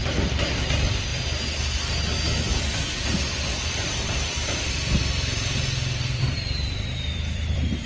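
Steady outdoor background noise: an even high hiss over a low rumble. Near the end a faint high whine slowly falls in pitch.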